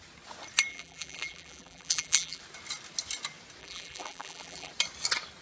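Scattered light metallic clinks and ticks, a few with a faint ring, coming irregularly.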